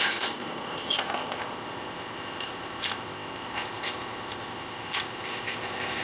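A steady electrical hum from bench equipment runs throughout. Over it come a few light taps and clicks from small parts and putty being handled on the circuit board, the sharpest about half a second in and about five seconds in.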